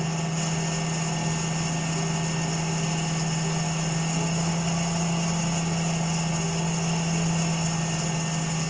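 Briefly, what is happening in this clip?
Watchmaker's lathe running at a constant speed, spinning bar stock in its collet, with a steady low motor hum and an even hiss.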